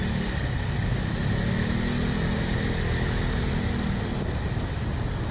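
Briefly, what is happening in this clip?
Motorcycle engine running as the bike rides through slow, busy traffic, blended with the engines of surrounding motorbikes and steady wind and road noise.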